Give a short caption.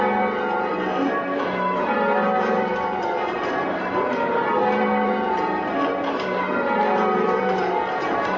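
Church tower bells rung full-circle in change ringing: a steady, even succession of overlapping bell strikes, each bell ringing on into the next, heard from the ringing chamber below the bells.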